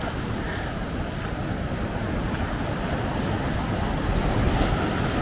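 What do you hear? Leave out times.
Heavy ocean surf: waves breaking and foaming water washing up the beach in a continuous rush, with wind noise on the microphone.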